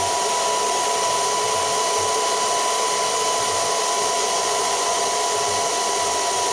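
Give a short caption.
Small handheld hair dryer running steadily, a whine riding on its rush of air, blowing hot air onto a smartphone's back panel to soften the adhesive for a battery replacement.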